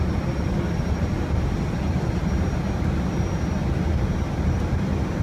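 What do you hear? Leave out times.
Steady noise of engines and airflow in an Airbus airliner's cockpit on final approach for landing, heaviest in the low end, with a faint high whine that wavers slightly in pitch.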